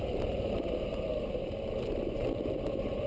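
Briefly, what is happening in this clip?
Suzuki V-Strom 650's 645 cc V-twin engine running as the motorcycle is ridden along a dirt trail, its pitch rising and falling with the throttle under a steady rushing noise, with an occasional faint knock.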